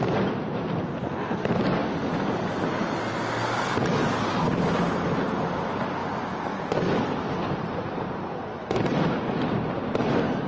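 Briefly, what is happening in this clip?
Aerial firework shells bursting in a dense, continuous barrage of bangs, one on top of the next with no pause.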